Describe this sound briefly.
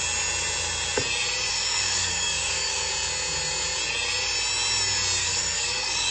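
Dremel rotary tool spinning a polishing wheel against a model-train motor's commutator, its whine wavering up and down in pitch as the wheel is pressed on and eased off, with a few light ticks.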